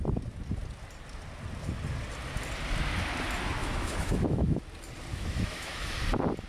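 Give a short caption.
Wind buffeting the microphone of a camera on a moving bicycle, in low, uneven gusts, over the sound of road traffic alongside.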